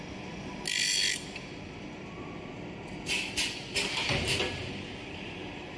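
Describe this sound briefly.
Automatic double-head saw blade sharpening machine running through its cycle.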